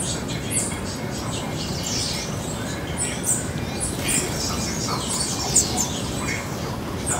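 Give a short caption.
Small songbirds chirping: many short, high calls, some sweeping down in pitch, scattered irregularly over a faint steady background hiss.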